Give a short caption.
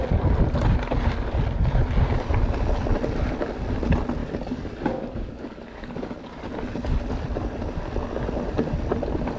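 Mountain bike riding fast down a rocky trail: wind buffeting the microphone over the rattle and knocks of the bike and tyres on rock and loose ground.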